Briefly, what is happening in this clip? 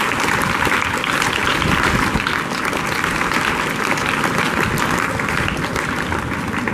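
Large audience of schoolchildren applauding, many hands clapping at once.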